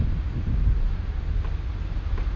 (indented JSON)
{
  "title": "cologne, rothgerberbach, verkehr an ampelkreuzung",
  "date": "2008-09-07 11:01:00",
  "description": "verkehr mittags im intervall der ampelanlage an grosser strassenkreuzung\nsoundmap nrw - social ambiences - sound in public spaces - in & outdoor nearfield recordings",
  "latitude": "50.93",
  "longitude": "6.95",
  "altitude": "53",
  "timezone": "Europe/Berlin"
}